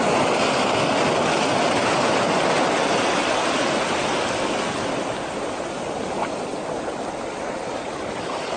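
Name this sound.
ocean waves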